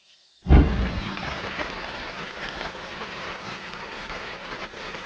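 Fireworks going off: a sudden loud bang about half a second in, then continuous crackling and hissing that keeps on steadily.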